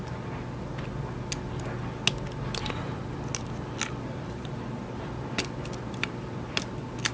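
Lock pick working the pin stack of a Sargent mortise cylinder during single pin picking: about a dozen small, sharp metallic clicks at irregular intervals.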